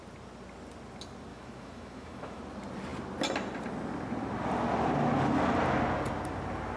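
Small metal clicks of tiny phone brackets, screws and tools being handled on a work mat. Behind them a broad noise swells from about two and a half seconds in, peaks and fades, like a vehicle passing.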